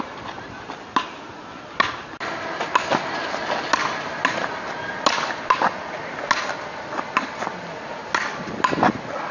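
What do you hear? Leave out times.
Frescobol paddles hitting a small ball back and forth in a rally.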